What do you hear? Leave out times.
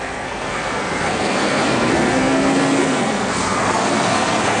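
Heavy diesel trucks pulling away and driving past, one after another, their engines climbing in pitch as they accelerate over tyre and road noise.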